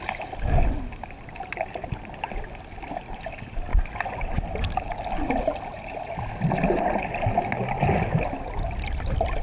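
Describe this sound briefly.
Muffled underwater water noise heard through a GoPro's waterproof housing: irregular swirling and gurgling, with scattered sharp clicks and knocks.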